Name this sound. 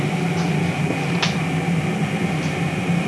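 hum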